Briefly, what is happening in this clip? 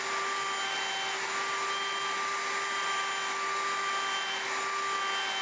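Handheld router motor running steadily at high speed with a constant whine, its bit taking a shallow cut in a disc blank as the disc is rotated under it to rout a concave dish.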